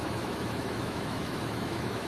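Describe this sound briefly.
Diesel engine of a double-decker coach running as the coach manoeuvres slowly close by, growing gradually louder.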